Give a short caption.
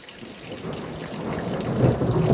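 Steady light rain.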